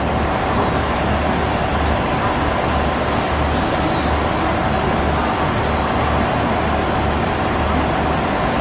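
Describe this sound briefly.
JR Central 211 series electric train approaching slowly, heard as a steady low rumble with a constant hum and no build in loudness.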